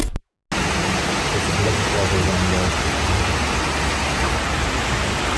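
Steady rain falling, an even hiss, which starts just under a second in after a short burst of noise from a glitch transition.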